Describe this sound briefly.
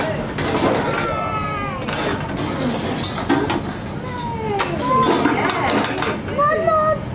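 Young children laughing and squealing excitedly, with occasional clinks of a metal pan and plates.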